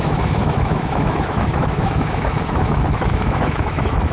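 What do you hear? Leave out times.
Boston Whaler's motor running underway, a steady low drone mixed with wind buffeting the microphone.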